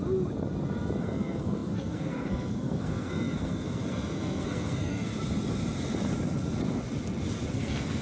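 Steady low rushing noise of wind on the microphone mixed with the whir of a zip-line trolley rolling along the steel cable as a rider comes in, growing slightly louder near the end as the rider arrives at the platform.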